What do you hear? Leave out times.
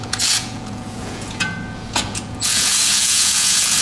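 Starter mounting bolts being run in under a car. A ratchet clicks in short runs.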